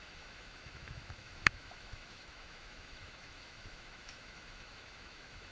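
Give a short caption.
Steady rush of a shallow, rocky stream flowing over stones and riffles.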